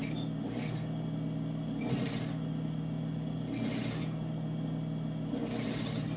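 Sewing machine stitching a narrow turned hem in about five short bursts over a steady motor hum.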